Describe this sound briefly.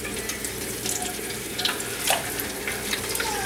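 Battered corn dogs deep-frying in an electric deep fryer: the hot oil bubbling and crackling steadily, with scattered sharp pops.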